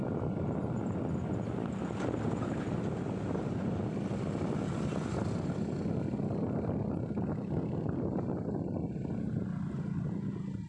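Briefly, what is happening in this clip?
Steady rush of wind and road noise from a moving vehicle, with an engine hum underneath.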